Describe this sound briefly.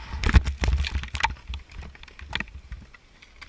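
Wind buffeting a helmet camera's microphone as skiers race fast downhill, with skis scraping and clattering on the snow.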